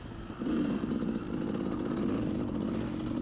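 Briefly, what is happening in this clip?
Dirt bike engine under way, the revs rising and falling continuously as the throttle is worked.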